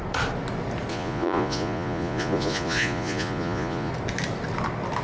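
A hen's egg being cracked by hand: a few sharp taps of the shell against a hard edge in the first second and a half, then light clicks and crackles as the shell is pulled apart over a small glass bowl.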